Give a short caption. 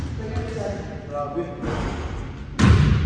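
Basketballs bouncing on a hardwood gym floor: irregular thuds, many over the span, each ringing briefly in the large hall.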